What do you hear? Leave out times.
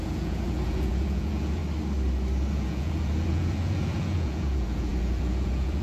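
Scania N94UB bus's rear-mounted diesel engine heard from inside the saloon, pulling the bus along and building speed.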